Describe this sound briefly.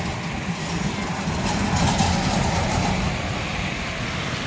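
Road traffic passing close by one after another: trucks, a motorcycle and a car, with engine drone and tyre noise swelling as each goes past.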